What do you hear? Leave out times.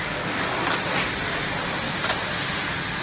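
Food-packet conveyor line running: a steady, noisy mechanical hum of belt and machinery.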